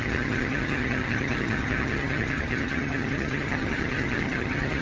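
Plymouth switcher locomotive's engine idling steadily, with a low, even pulse.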